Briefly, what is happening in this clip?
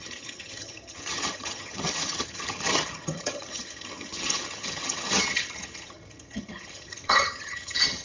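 Clear plastic wrapping and bubble wrap crinkling and crackling as it is handled and pulled off silverware.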